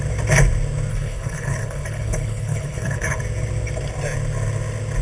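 Fishing boat's engine running with a steady low hum, with a sharp knock on deck about half a second in.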